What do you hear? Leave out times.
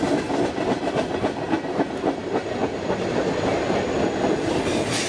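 Freight cars of a CSX mixed manifest train rolling past on a curve: a steady rumble and clatter of steel wheels on rail.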